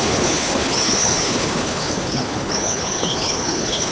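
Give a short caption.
Birds singing and calling over a steady, even background hum.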